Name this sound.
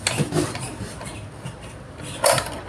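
RC truck motor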